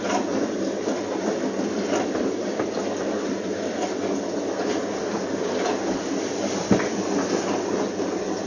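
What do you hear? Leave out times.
Siemens iQ WIQ1430 front-loading washing machine turning a full wash load in its drum during an Easy Care prewash.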